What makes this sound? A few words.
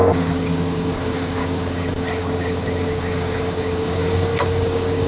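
engine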